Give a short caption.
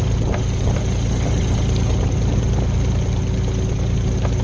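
XtremeAir XA42's Lycoming 580 six-cylinder engine and propeller running steadily at taxi power, a low, even drone.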